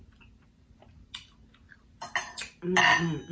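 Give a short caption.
Close mouth sounds of a person eating with her fingers: soft chewing and small wet lip clicks.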